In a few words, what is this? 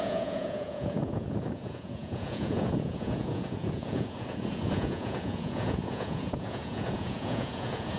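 passenger train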